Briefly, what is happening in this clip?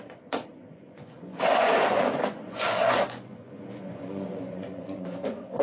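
Metal hand tools clinking.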